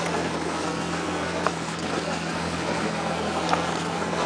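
Boat engine running steadily as a low, even hum, with wind and water noise.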